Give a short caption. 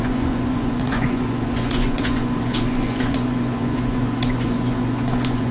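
Scattered sharp computer mouse and keyboard clicks over a steady low hum.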